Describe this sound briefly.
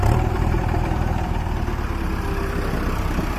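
Diesel engines of a JCB backhoe loader and a tractor running steadily.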